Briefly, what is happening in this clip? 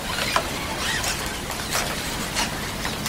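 Sony AIBO ERS-7 robot dog stepping about on carpet: faint, irregular clicks and ticks from its leg servos and paws, with a few brief little whirs, over a low steady hum.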